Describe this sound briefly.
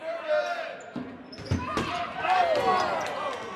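Dodgeball game in a gymnasium: players shouting and calling out to each other in overlapping voices, with balls thrown and smacking onto players and the hardwood floor.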